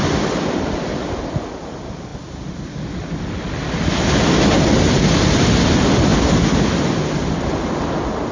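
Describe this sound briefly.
Surf on a pebble beach.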